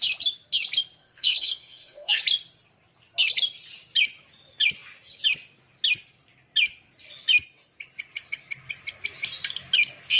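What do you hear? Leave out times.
Long-tailed shrike (cendet) singing.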